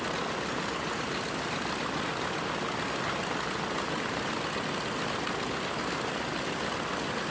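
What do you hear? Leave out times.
A B-25J Mitchell's two Wright R-2600 fourteen-cylinder radial engines running steadily at low power.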